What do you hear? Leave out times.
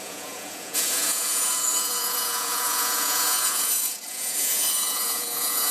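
Band saw running idle.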